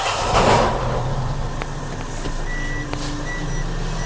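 Diesel engine of a Mitsubishi Fuso FG truck idling steadily, with the reverse alarm starting about two-thirds in: short high beeps about one every 0.8 s, sounding because the truck has been put into reverse.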